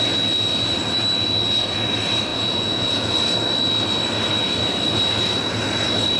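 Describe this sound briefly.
Kawasaki T-4's jet engines running steadily on the ground, a constant high-pitched whine over a rushing roar.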